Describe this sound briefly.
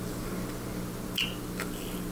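A few light, sharp clicks and taps from a small plastic ink sample vial and its red screw cap being handled on a desk.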